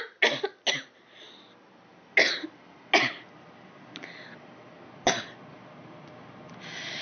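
A woman's asthma cough: three quick coughs, two more a couple of seconds later, and a last one about four and a half seconds in, with breaths drawn in between. It is the coughing of an asthma flare-up.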